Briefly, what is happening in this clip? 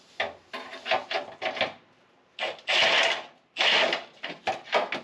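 A ratchet wrench and a 20-volt cordless power tool run in repeated short bursts, loosening and spinning out the 12 mm bolts of a car's rear subframe W bracket; several bursts rise in pitch as the motor spins up.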